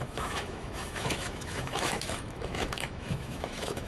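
Paper planner pages and a clear plastic pocket insert rustling and crinkling as they are handled, with scattered light ticks and taps, a few sharper ones around one and a half and two and a half seconds in.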